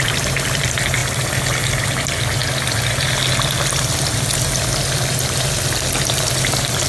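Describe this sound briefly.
Flour-coated chicken wings and drumsticks frying in hot oil in a pan.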